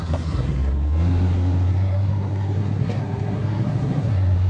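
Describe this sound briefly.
1969 Chevrolet Impala's engine through its new 3-inch dual exhaust and Summit Racing mufflers, heard inside the cabin while driving.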